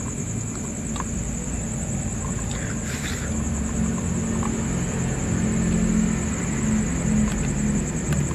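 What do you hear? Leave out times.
Steady background noise: a constant high whine and a low hum, with scattered faint clicks.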